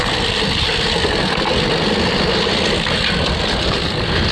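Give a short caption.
Mountain bike rolling fast over a dirt forest trail: a steady rumble of tyres on dirt, with frequent small rattles and knocks from the bike over bumps.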